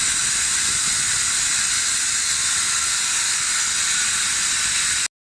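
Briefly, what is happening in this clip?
Corded circular saw cutting through a thin concrete floor slab, running steadily under load with a continuous high whine and grinding.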